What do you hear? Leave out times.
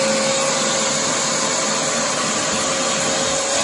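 Wet/dry shop vacuum running steadily as its hose nozzle is worked over a boat's plywood floor to suck up wood chips and debris.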